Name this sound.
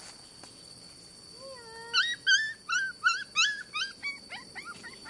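puppy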